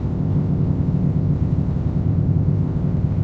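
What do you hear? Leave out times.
Off-road vehicle engine running under a changing throttle, its pitch rising and falling over and over as it is worked along the trail.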